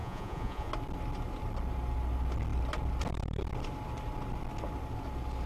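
Off-road 4x4's engine and drivetrain rumbling steadily inside the cab while driving a rutted dirt track, with a thin steady whine over it. Two sharp knocks, about a second and two and a half seconds in, come from the bumpy ride.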